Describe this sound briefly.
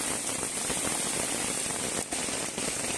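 Heavy rain falling steadily, a dense hiss with scattered sharp drop ticks.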